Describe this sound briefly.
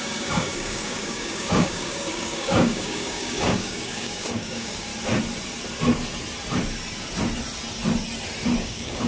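BR Standard Class 4 4-6-0 steam locomotive 75069 starting away: a steady hiss of steam.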